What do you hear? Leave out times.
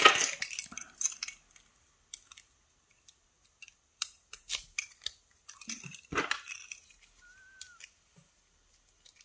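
Small metal parts of a pin-tumbler lock core clicking and clinking as the core is taken apart by hand, its brass plug pushed out with a follower rod. The light clicks are scattered throughout, with a few louder rattles among them.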